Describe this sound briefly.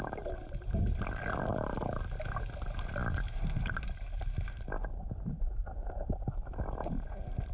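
Muffled underwater sound picked up by a camera in the sea: a steady rumbling wash of water with gurgling, and many small knocks throughout.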